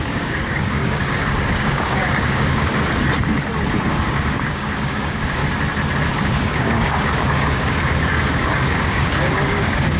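Hummer H1's engine running low and steady as the truck crawls forward at walking pace on a dirt trail.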